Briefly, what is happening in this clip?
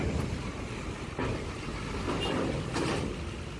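Loaded Hino cargo truck's diesel engine running as the truck rolls slowly onto a ferry loading ramp. Several loud clanks sound as its wheels cross the steel ramp plates.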